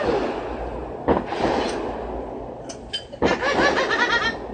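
Backyard consumer fireworks going off, with a sudden burst right at the start and another just over a second later. Wavering, arching sounds mixed with voices follow about three and a half seconds in.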